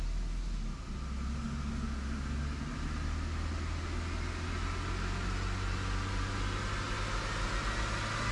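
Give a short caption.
Lexus SC300's naturally aspirated 2JZ-GE 3.0-litre straight-six under load on a chassis dyno, heard from inside the cabin. Its pitch rises slowly and steadily as the revs climb from about 1,000 to over 3,000 rpm. It is running with the air filter removed and the airbox lid closed.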